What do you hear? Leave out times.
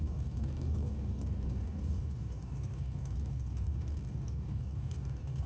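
Drag-racing car engines.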